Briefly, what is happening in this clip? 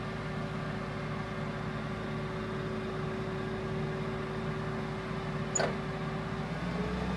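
Yale 6300 lb propane forklift's engine running at a steady speed.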